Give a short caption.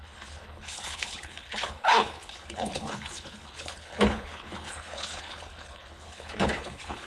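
Yellow rubber gloves and a sponge scrubbing a drinking glass in soapy dishwater: soft rubbing and squelching.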